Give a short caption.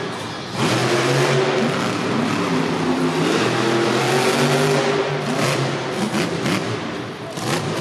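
Monster truck's supercharged V8 engine revving hard, its pitch climbing and falling again and again.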